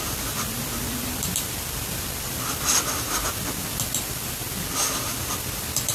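Computer mouse double-clicked three times, each a quick pair of sharp clicks, against faint room tone.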